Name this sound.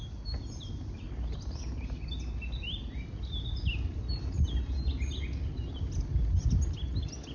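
birds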